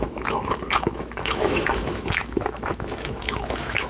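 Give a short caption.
Close-miked eating sounds: chewing a mouthful of spicy cold noodles, with many irregular wet clicks and smacks.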